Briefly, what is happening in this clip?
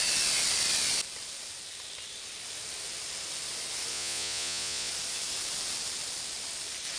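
WLtoys V929 mini quadcopter's four small coreless motors and propellers running with a high-pitched whining hiss that wavers in pitch as it manoeuvres.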